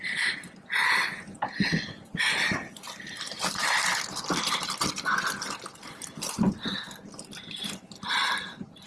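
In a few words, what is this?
growl and breathing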